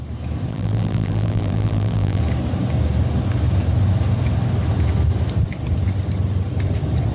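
Steady low outdoor rumble with a faint high steady tone above it, and a couple of small clicks about five and a half seconds in.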